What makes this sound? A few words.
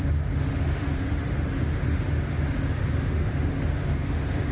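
boat engine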